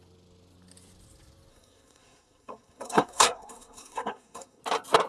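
Metal clanking as a grill grate and griddle plate are handled and set into a Napoleon TravelQ PRO285X portable gas grill. A faint steady hum at first, then a quick run of about ten sharp knocks with brief ringing from about halfway through.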